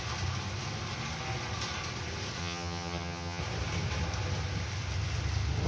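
Steady rain falling on a wet street, with a low rumble underneath that grows louder near the end.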